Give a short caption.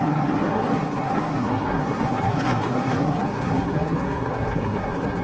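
Old single-decker bus engine running.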